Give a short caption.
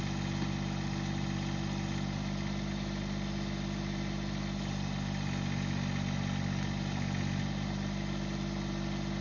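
Massey Ferguson GC1710 sub-compact tractor's three-cylinder diesel engine running steadily while it powers the backhoe digging out a stump.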